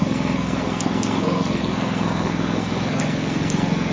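Pulsar G450RN inverter generator running steadily with no load in economy mode, its engine turning slowly and quietly. A few short high ticks come through over the hum.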